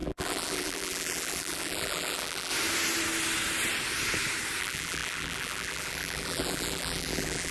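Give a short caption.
Thunderstorm wind and heavy rain heard from inside a car.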